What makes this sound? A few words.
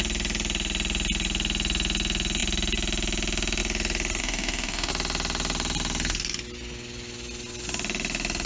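engraving tool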